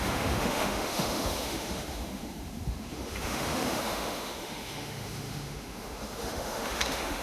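Small waves of a calm sea breaking on a pebble beach and washing back, the surf swelling and easing every few seconds.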